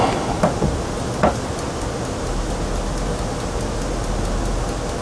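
A UMC-made LCD TV being switched out of standby: a few light clicks in the first second and a half as its button is pressed and the set comes on, then a faint low hum with faint, evenly spaced ticking.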